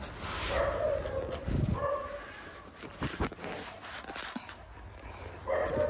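Young Kangal dog giving three short whining notes, with clicks and rubbing as it moves close past the microphone.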